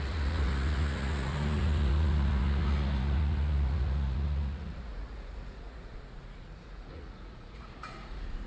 三灣國小, Sanwan Township - In the square of the temple
School for earthquake drills, Bird call, Traffic sound, Binaural recordings, Sony PCM D100+ Soundman OKM II